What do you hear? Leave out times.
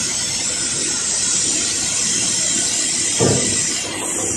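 Pressure cooker venting steam through its release valve in a steady hiss, letting out the built-up pressure so the lid can be opened.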